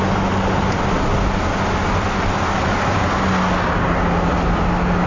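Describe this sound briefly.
Road noise inside a moving car's cabin.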